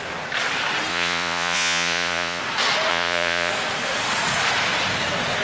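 Ice hockey play in a rink: several sharp cracks about a second apart, each followed by a hissing scrape of skate blades on the ice.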